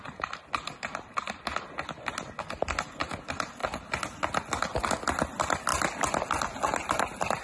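Horse's hooves clip-clopping on an asphalt road in a quick, even rhythm, several hoofbeats a second, growing louder as the horse comes near and passes.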